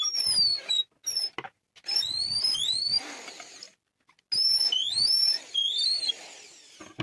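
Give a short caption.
Long drill bit squealing against the wood inside a hardwood block's bored hole as the block is worked along it, in four rough bursts of rising and falling squeals.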